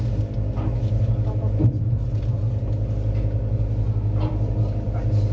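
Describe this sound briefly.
Steady low hum of a ship's machinery while it ties up at its berth, several tones held throughout, with a few sharp knocks scattered through.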